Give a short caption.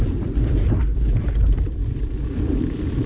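Steady low rumble of wind and rolling road noise on a bicycle-mounted camera's microphone while riding.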